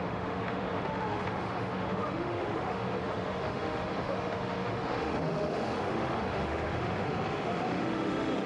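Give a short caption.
NABI 416.15 transit bus with a Caterpillar C13 diesel and ZF Ecomat transmission driving. The diesel's steady drone changes pitch several times, and thin whines glide up and down over it.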